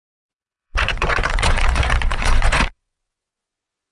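Computer keyboard typing: a quick, dense run of key clicks starting about a second in and lasting about two seconds.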